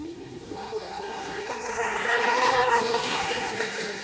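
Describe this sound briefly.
Twin electric motors of a Minicat 820 EP RC catamaran whining at speed on the water.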